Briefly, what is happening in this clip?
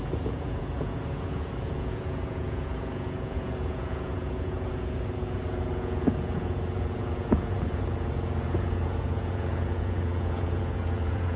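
Steady low rumble of an idling engine, broken by a few sharp bangs.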